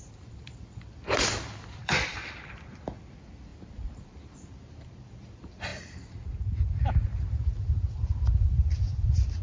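Golf club striking a ball off the tee: a sharp crack about one and a half seconds in, followed under a second later by a second, slightly softer knock. A low rumble sets in near the end.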